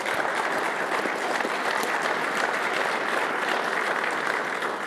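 An audience applauding steadily, a dense even patter of many hands clapping.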